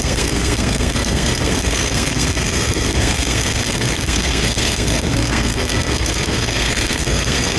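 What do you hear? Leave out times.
Shielded metal arc (stick) welding with a 7018 electrode: the arc crackles and sizzles steadily without a break while a cover pass is run along a horizontal groove weld.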